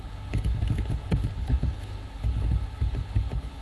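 Typing on a computer keyboard: irregular key clicks and taps over a faint steady hum.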